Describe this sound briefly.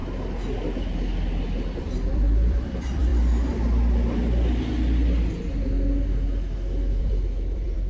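TransPennine Express Class 185 diesel multiple unit moving through the station, its underfloor diesel engines giving a deep, steady rumble and drone.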